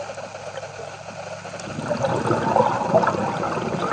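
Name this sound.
diver bubbles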